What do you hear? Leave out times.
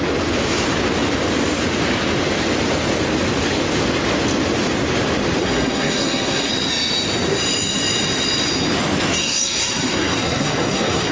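Freight cars of a Union Pacific manifest train rolling steadily past with a continuous rumble and clatter of wheels over the rails.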